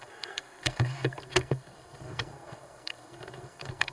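Handling noise: a cluster of sharp knocks and clicks about a second in and a few more near the end, over a faint low buzz.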